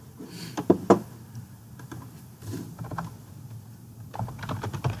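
Scattered computer keyboard keystrokes, a few at a time, with two sharper key clicks about a second in.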